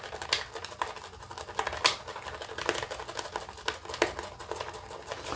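Badger shaving brush working shaving soap into lather in a bowl with the tips of the knot: a run of irregular soft clicks and crackles from the wet, foamy lather.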